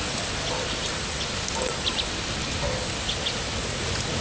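Outdoor ambience: a steady low rush of wind-like noise with a few faint, short bird chirps, and a single sharp click about two seconds in.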